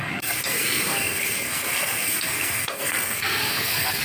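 Meat sizzling as it fries in a large aluminium wok, stirred and scraped with a metal spatula, with a few sharp clicks of the spatula against the wok.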